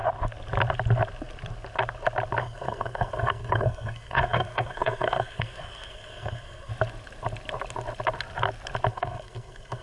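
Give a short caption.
Underwater sound of shallow sea water picked up through a submerged camera.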